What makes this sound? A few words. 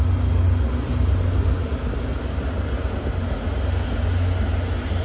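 diesel locomotive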